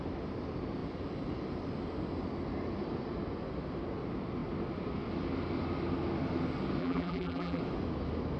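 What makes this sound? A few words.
jet engine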